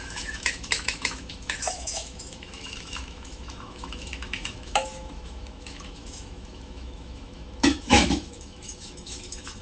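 Stainless steel pot and mesh strainer clinking and knocking against each other while freshly curdled milk (chhena) is poured in to strain off the whey. Scattered light metal clicks, one brief ringing clink about four and a half seconds in, and the loudest knocks about seven and a half seconds in.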